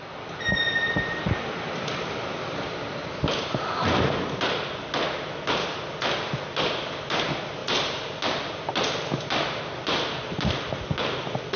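Footsteps of a man in shoes walking across a hard tiled floor, evenly paced at about two steps a second, beginning about one and a half seconds in. A few soft thuds and a brief high tone come just before the steps start.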